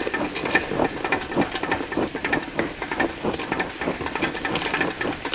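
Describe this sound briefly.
Garden hose running with its spray nozzle open.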